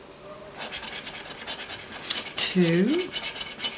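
Coin scratching the coating off a lottery scratch-off ticket: rapid back-and-forth rasping strokes starting about a second in.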